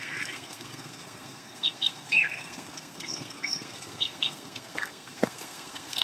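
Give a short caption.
Birds chirping over and over with short, falling calls, while a wood fire crackles and pops.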